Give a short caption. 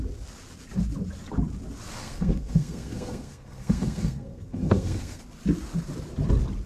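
Choppy waves slapping against a small fishing boat's hull, an irregular run of low thuds, with wind on the microphone.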